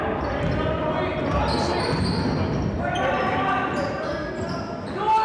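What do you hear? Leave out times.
Basketball game sound in a gym: a ball dribbled on the hardwood floor, with players and spectators calling and shouting throughout.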